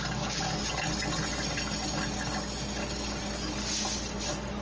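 Coarse sea salt poured from a canister's spout into a wet cast iron skillet, the grains hissing and pattering onto the pan, loudest in a burst about four seconds in, over a steady hiss.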